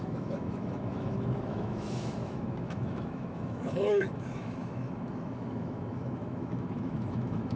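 Steady low rumble of a car's engine and road noise heard from inside the cabin while driving. A short hiss comes about one and a half seconds in, and a brief vocal sound about three and a half seconds in.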